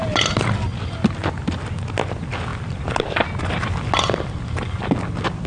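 Softball fielding drill: about six sharp pops, roughly a second apart, of a softball smacking into leather gloves and off a bat, over a steady low hum.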